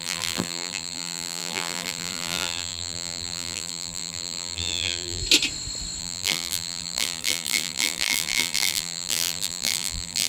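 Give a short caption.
Metal tongs clinking and scraping on a cast-iron Dutch oven lid as hot coals and ash are cleared off it, in two bursts of rapid sharp clicks.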